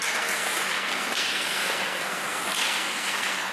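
Ice hockey play: skates carving and scraping across the ice, with a few louder scrapes, over a steady low arena hum.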